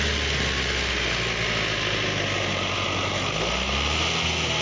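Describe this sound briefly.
HMT diesel tractor engine running hard, pulling a heavily loaded sugarcane trailer up a dirt slope.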